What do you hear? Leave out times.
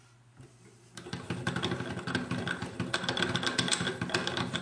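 Wooden cam mechanism of a hand-cranked automaton clattering rapidly as the crank is turned.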